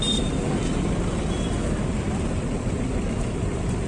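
Steady traffic noise of a busy city street, with a short high-pitched sound just after the start.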